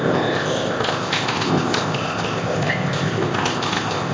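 Scattered sharp clicks of table tennis balls striking bats and tables, over a steady background of indistinct voices and a low hum.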